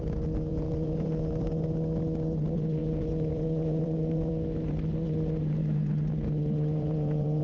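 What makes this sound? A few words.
motorcycle engine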